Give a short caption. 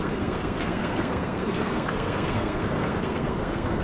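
Sea waves washing against shoreline rocks, with wind.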